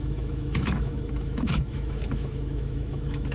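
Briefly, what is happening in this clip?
A car's engine and road noise heard while driving, a steady low drone.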